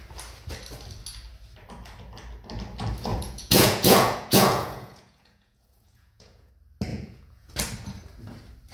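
Impact wrench hammering on a car's wheel nut in two loud bursts about three and a half seconds in, with knocks and clatter of the tool and nuts before and after.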